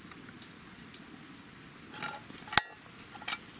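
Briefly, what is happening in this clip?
Metal hangō mess-tin lid clanking as it is lifted off the pot of freshly cooked rice.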